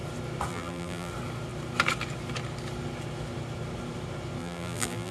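A few faint clicks and taps of hard plastic phone-case parts being handled, the loudest a quick double click about two seconds in. Under them runs a steady low hum.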